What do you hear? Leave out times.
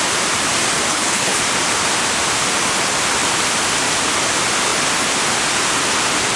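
Steady rushing of the Rhine Falls' water.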